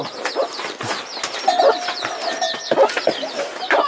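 Chickens clucking and cheeping, a run of many short high-pitched chirps.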